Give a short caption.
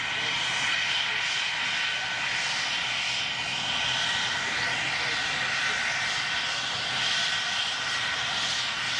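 English Electric Lightning's twin Rolls-Royce Avon turbojets running as the jet taxis: a steady, loud rush with several high whining tones held over it.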